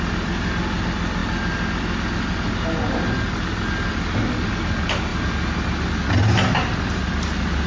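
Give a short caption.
Diesel engine of a Mercedes Atego hook-lift truck running steadily under load while its hydraulic hook arm pulls up a container heavy with concrete.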